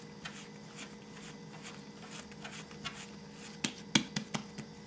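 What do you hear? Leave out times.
Hands pressing and flattening soft yeast dough on a wooden table.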